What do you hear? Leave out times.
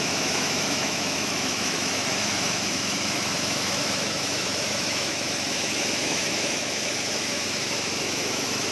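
Honda GX single-cylinder petrol engine running steadily under load, driving a portable dry-coffee huller that is stripping the dry skins off coffee beans, with the rushing noise of the hulling mill over the engine. It stays at an even, unbroken pitch and loudness.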